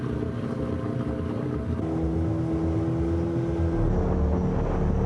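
Small outboard motor running steadily, pushing the inflatable boat along the river, with wind on the microphone. Sustained tones over it step to new pitches about one and a half and about three and a half seconds in.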